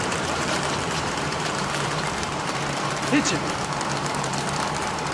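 Steady running noise of a paper-bag-making machine, an even mechanical hum and rattle with no change in pace. A brief voice-like sound cuts in about three seconds in.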